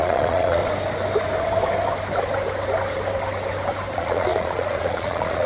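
Water trickling and gurgling, with many small drips and splashes, over a steady, slightly wavering tone that is the loudest sound throughout.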